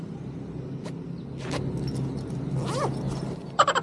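Zipper on a leather wallet being pulled, a quick run of rapid clicks near the end, after a few soft handling swishes.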